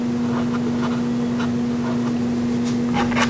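Palette knife dabbing and scraping thick acrylic paint onto a small wooden panel: a string of short scratchy strokes, the loudest pair about three seconds in, over a steady low hum.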